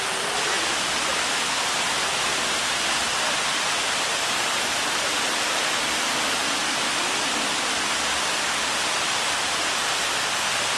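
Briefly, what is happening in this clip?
Water from a large tiered display fountain's many jets spraying and splashing down into its basin: a steady, even rush of falling water.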